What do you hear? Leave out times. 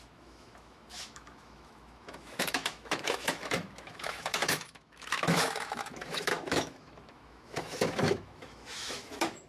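Metal hand tools clanking and clattering in irregular bursts of sharp knocks, with quieter gaps between.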